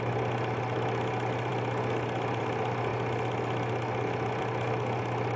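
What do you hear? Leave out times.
Super 8 film projector running steadily, an even mechanical hum from its motor and film-advance mechanism.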